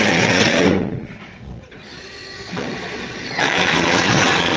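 Power drill driving screws through corrugated metal roof panels: two runs of steady motor whine, one lasting about a second at the start and another of a little over a second near the end.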